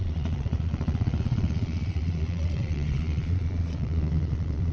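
Motorcycle engine running steadily at idle, not revved.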